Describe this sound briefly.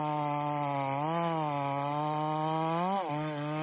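Gas chainsaw cutting through a large pine log, its engine held under load with the pitch wavering as the chain bites.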